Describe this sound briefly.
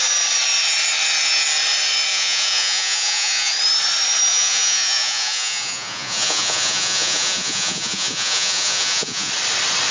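Angle grinder with an abrasive disc grinding a steel sword blade, its high whine rising and falling over and over as the disc bites and eases off.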